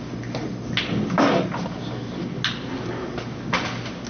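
Hushed room full of seated people, with a few scattered small knocks, clicks and rustles, including a sharp click about a second in and another near the middle.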